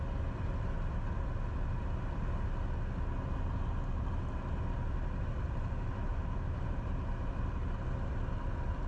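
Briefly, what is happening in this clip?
Semi-truck cruising steadily on the highway: a constant low engine and road drone, with a few faint steady tones above it and no change in pace.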